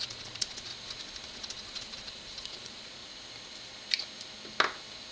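Light clicks and taps of small items being handled on a workbench, including a flux bottle. Two sharper knocks come about three and a half and four and a half seconds in, the second the louder.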